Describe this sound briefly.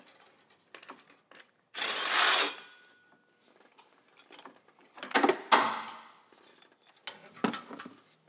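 Cordless power tool, likely a power ratchet, running in short bursts as it backs out the 14 mm bolts holding the AC compressor bracket to the engine.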